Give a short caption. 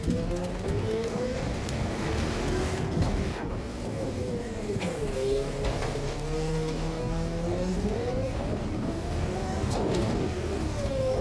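Garbage truck's engine and hydraulic packer running, with a whine that rises and falls several times as the packer cycles through the hopper. Wind buffets the microphone.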